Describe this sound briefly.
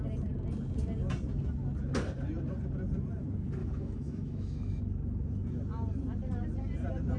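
Engine and road noise of a single-decker bus heard from inside the cabin.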